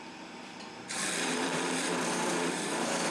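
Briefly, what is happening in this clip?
Electric wood lathe running while a hand-held turning tool cuts a spinning wooden spindle: a steady motor hum under a rough scraping of tool on wood. The cutting comes and goes as the tool is lifted and set back.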